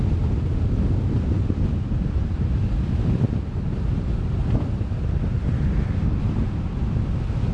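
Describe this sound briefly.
Wind buffeting the microphone of a moving camera: a loud, steady low rumble with no distinct events.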